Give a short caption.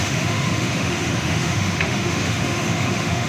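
Pieces of shark frying in red spice paste in a wok: a steady sizzling hiss, with a few light knocks of a wooden spatula against the pan as it is stirred.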